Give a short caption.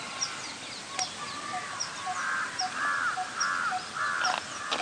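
Several birds calling.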